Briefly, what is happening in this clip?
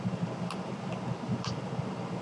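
Long, quiet draw on a pen-style e-cigarette.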